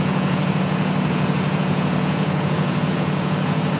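Fire truck's diesel engine running steadily: a constant low drone with no change in pitch.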